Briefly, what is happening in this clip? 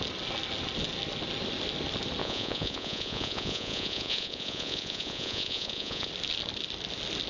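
Wind rushing over the microphone of a mountain bike descending fast on tarmac, with road and tyre noise underneath: a steady, even hiss with no break.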